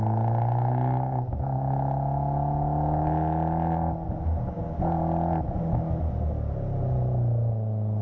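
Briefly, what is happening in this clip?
Abarth 500's turbocharged 1.4-litre four-cylinder engine revving up and easing off between corners.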